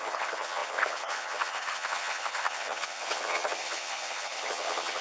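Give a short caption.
A wheeled case being dragged across gravel: a continuous rough scraping rattle full of small ticks.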